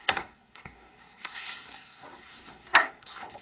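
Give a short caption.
Hardcover picture book being handled and opened on a wooden table.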